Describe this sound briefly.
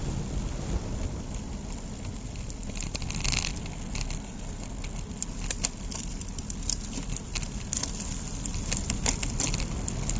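Wind buffeting a bike-mounted action camera's microphone and low road rumble from a bicycle descending a paved road.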